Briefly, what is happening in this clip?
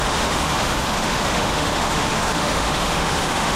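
Steady, loud drone of a vehicle's engine and tyres driving through a highway road tunnel, with the noise of surrounding traffic.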